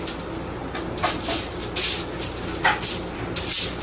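Silicone pastry brush swiping oil across an aluminium-foil-lined baking sheet: a string of short, irregular swishes.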